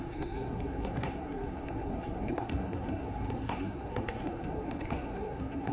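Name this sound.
computer mouse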